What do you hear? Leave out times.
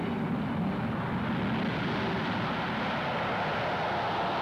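Jet engines of a B-52 bomber in flight, a steady, continuous rushing noise.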